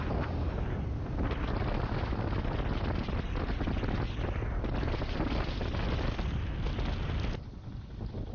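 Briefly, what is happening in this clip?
Heavy wind buffeting on the microphone of a moving motorcycle: a loud, steady roar with a strong low rumble.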